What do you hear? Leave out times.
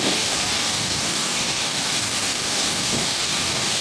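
A large, wide waterfall in heavy flow plunging into its pool: a steady, loud rush of falling water.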